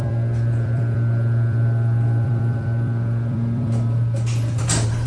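Hydraulic elevator pump motor running with a steady low hum and a set of higher whining tones that fade away over the first few seconds as the car settles at the floor. A few sharp clicks come near the end.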